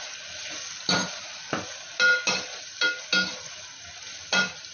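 Metal ladle stirring potato-and-spice masala in a pressure cooker, clanking against the cooker's sides about eight times, over a steady sizzle of the masala frying in oil.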